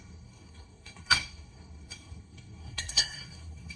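Metal spoons clinking and tapping against glass bowls and plates while eating: small taps throughout, a sharp clink about a second in, and a quick run of ringing clinks near the end.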